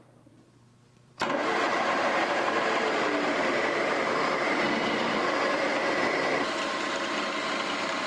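Drilling machine starting up about one and a half seconds in, then running steadily with a whine as a 5/8-inch twist drill bores into a forged steel spring hanger. The sound is slightly quieter near the end.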